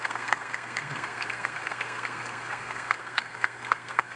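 Audience applauding, with many separate hand claps standing out over the steady patter.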